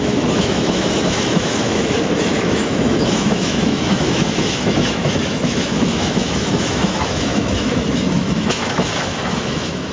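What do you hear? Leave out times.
Empty intermodal container flat wagons of a freight train rolling past, their wheels clattering over the rail joints in a steady rumble.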